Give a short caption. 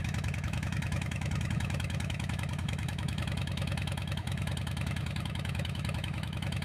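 Harley-Davidson FXDB Dyna Street Bob's air-cooled V-twin idling steadily through its exhaust.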